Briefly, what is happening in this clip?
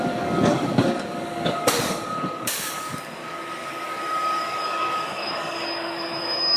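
Metre-gauge Matterhorn Gotthard Bahn passenger coaches rolling out of the station, their wheels clattering and knocking over the points.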